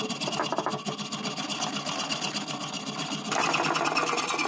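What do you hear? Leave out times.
Hand tools working wood and green bamboo in a string of short spells.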